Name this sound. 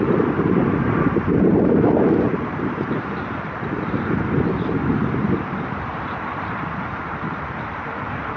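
wind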